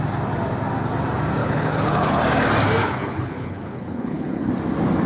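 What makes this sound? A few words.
engine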